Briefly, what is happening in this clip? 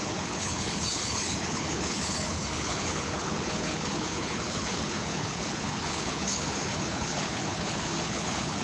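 Freight train of flatcars loaded with steel rail rolling past at about 29 mph: a steady noise of wheels running on the track.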